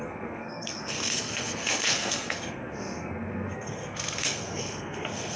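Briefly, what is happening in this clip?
Paper pages of a spiral-bound file being turned by hand: rustling.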